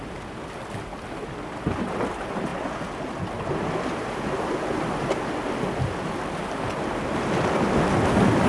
南濱公園, Hualien City - sound of the waves
sound of the waves
Zoom H2n MS+XY